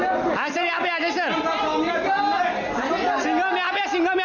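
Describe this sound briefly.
Many people talking and calling out at once, a dense, overlapping chatter in a large hall, with a few sharp clicks heard over it.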